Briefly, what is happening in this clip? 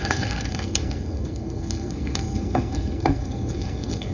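Eggs frying in a nonstick pan over a gas flame: a faint, steady sizzle with scattered small crackles and pops.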